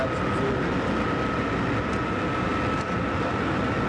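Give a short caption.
Steady road and engine noise inside a moving car.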